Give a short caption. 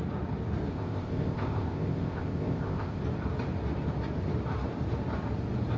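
Escalator running, heard from on its steps: a steady low mechanical rumble with a light clatter of many small clicks.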